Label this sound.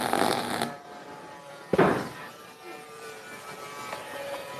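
welder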